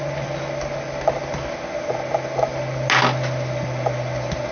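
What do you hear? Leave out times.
Hands handling bread dough in a stainless steel mixing bowl.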